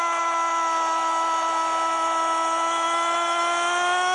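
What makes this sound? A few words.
commentator voice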